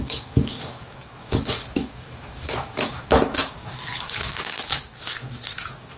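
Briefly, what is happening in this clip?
Hand-kneaded slime being squeezed, stretched and pressed, giving a stream of sticky, irregular crackling and popping clicks.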